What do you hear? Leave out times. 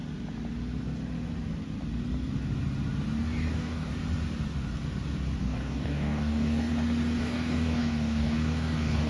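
Jeep Wrangler JK Rubicon's engine running at low revs while it crawls over rock ledges, its pitch rising and falling gently with the throttle.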